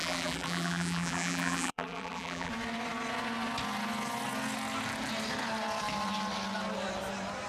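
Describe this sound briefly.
Race car engines revving hard, their pitch climbing and dropping through the gears as the cars lap the circuit.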